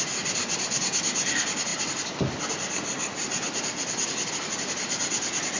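Coloured pencil (Castle Arts Gold) stroked lightly back and forth on paper, a faint rapid scratching. There is a single small tap about two and a half seconds in.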